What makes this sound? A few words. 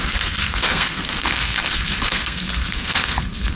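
footsteps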